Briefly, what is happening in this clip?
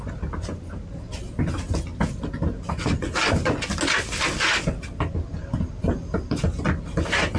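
Backyard laying hens in their coop: soft intermittent clucking mixed with scattered scratches and pecks.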